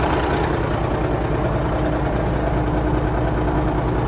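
1986 Samsung SD20 bulldozer's diesel engine running steadily, heard from beside the operator's seat.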